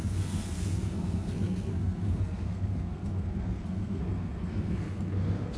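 Wind-driven windmill millstones, each about a tonne, grinding wheat into flour: a steady low rumble that holds even throughout.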